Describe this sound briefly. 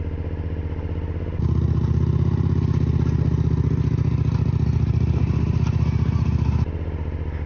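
Loaded Suzuki adventure motorcycle's engine held at steady high revs while the rear wheel spins in deep sand, the bike bogged down and being pushed.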